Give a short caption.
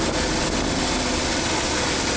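Bass boat's outboard motor running.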